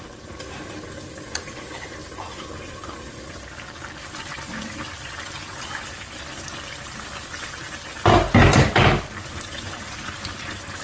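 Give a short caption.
Chicken and pineapple sauce bubbling steadily in an uncovered pot on high heat, reducing to thicken. A few sharp knocks break in.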